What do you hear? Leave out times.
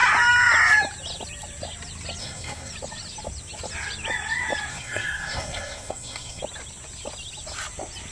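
Native chickens.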